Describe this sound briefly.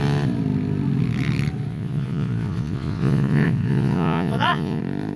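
Several racing motorcycles running hard around a dirt circuit, engines revving up and down and overlapping as they pass.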